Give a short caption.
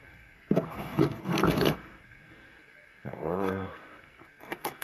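Die-cast metal toy cars clinking and clattering against each other in a cardboard box as a hand rummages through them, in several irregular bursts.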